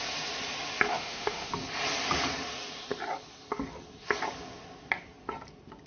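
Conch, onion and tomato sizzling in a hot pot just after a half cup of water has gone in, the sizzle loud at first and then fading away. A spoon stirs the pot throughout, with a series of sharp knocks and scrapes against its sides.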